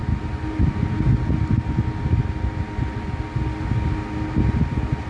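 Low, uneven rumbling background noise with a faint steady whine running through it.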